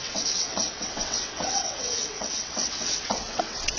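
Marker pen writing on a whiteboard: a run of short, faint stroke and tap sounds with a few brief squeaks as the letters and numbers are drawn.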